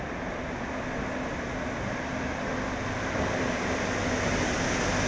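Madrid Metro train running into an underground station: the rumble of steel wheels on rail with a steady low hum, growing gradually louder as it approaches and passes the platform.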